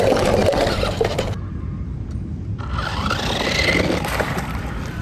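Stacked plastic cups clattering down as a toy RC car drives into the tower. After a cut, the toy car's small electric motor whirs as it runs over stone paving.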